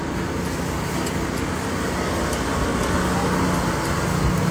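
A motor yacht's engines running steadily underway, a low rumble mixed with wind and water noise; a steady low hum joins in about three seconds in.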